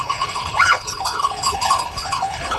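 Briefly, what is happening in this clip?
A flock of sheep bleating, many separate calls from different animals sounding one after another and overlapping.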